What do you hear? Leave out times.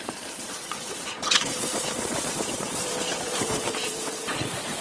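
320-grit sandpaper on a hand sanding pad wet sanding a primed fender: a steady scratchy hiss of paper stroking across the wet primer.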